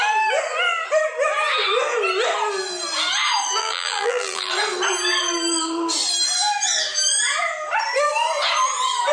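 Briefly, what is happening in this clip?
Siberian huskies, adults and puppies, howling together in a chorus of overlapping howls that glide up and down in pitch without pause.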